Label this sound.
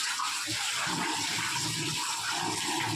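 water tap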